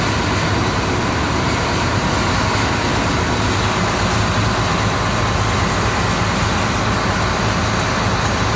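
John Deere 7720 Titan II combine's six-cylinder diesel engine running steadily, warming up after a cold start in freezing weather.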